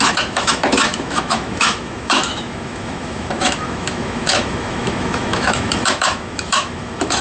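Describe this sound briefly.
Hand scraper scraping and knocking against the underside of a lawn mower deck, clearing out thick compacted grass clippings.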